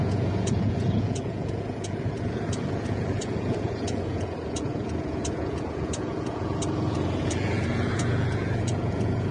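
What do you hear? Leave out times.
Car engine and road noise heard from inside the cabin, driving at low speed, steady throughout.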